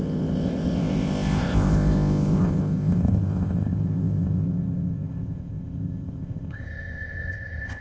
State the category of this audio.
Soundscapes > Other